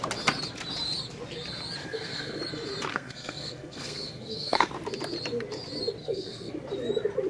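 Pigeons cooing with short high bird chirps, over scattered clicks of plastic bottles and caps being handled; the tail of a rooster's crow ends right at the start.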